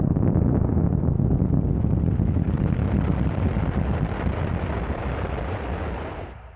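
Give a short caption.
Atomic bomb explosion.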